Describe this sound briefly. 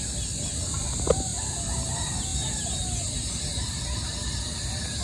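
Early-morning rural ambience: roosters crowing faintly now and then over a steady high chirring of insects and small birds.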